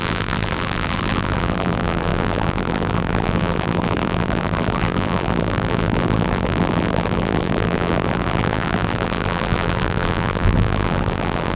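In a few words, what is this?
wind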